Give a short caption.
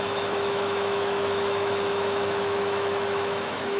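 Steady airliner cockpit noise in flight: a hiss of airflow under a constant electrical hum.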